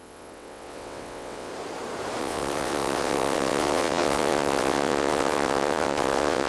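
A steady rushing noise, without any distinct tones or knocks, that swells gradually louder over several seconds as it fades in.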